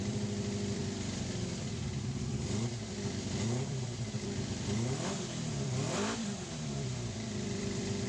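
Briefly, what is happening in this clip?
Yamaha FZR250 inline-four engine, just tuned up with new valve shims, running steadily.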